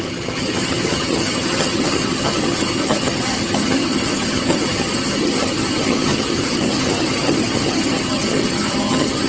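Steady whirring of arm-crank ergometers spun hard in a sprint interval, with a few faint clicks.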